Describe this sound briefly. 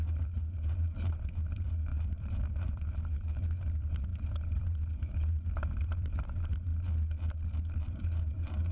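Riding noise picked up by a GoPro mounted on a mountain bike rolling over a rough dirt and gravel track: a loud, steady low rumble of wind and vibration, dotted with small rattles and knocks from the bumps.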